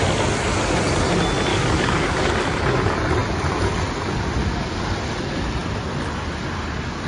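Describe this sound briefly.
Road traffic on a wet street: passing vehicles with a tyre hiss, including a double-decker bus going by close.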